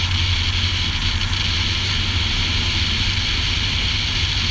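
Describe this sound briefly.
Light aircraft engine and propeller of a STOL Cessna 150 with a 150-horsepower conversion, running steadily and loudly with a deep hum and an airy hiss.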